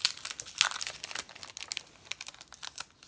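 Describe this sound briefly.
Crinkling and crackling of sticker packaging being handled and opened.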